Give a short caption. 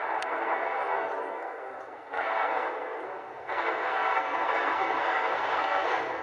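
Nathan K5LLA five-chime air horn on a Union Pacific SD70ACe locomotive sounding a series of blasts.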